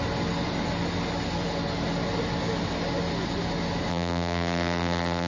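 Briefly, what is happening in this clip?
Drive motors of a row of Finkbeiner HDS 120-tonne semi-scissor lifting platforms running as they raise a heavy ship section: a steady machine hum with several held tones.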